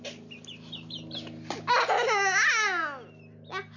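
A young hen peeping, a row of short falling chirps in the first second and a half, then a young child laughing loudly for about a second, with a steady low hum underneath.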